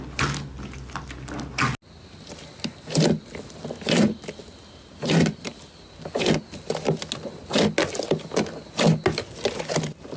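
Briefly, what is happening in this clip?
Hands pressing and kneading slime close to the microphone.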